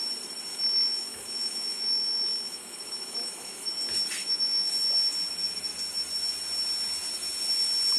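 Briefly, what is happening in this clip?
Cornflour-coated potato fries sizzling in hot oil in a steel karahi as handfuls of raw strips are dropped in.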